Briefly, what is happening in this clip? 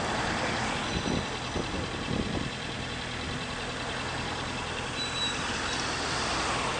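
Street traffic heard from a slowly moving motorcycle: a steady low engine hum under road and wind noise.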